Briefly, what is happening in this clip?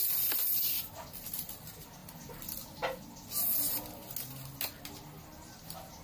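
A cutter blade scraping along a strip of green bottle plastic to thin it into a kite hummer (sendaren) ribbon.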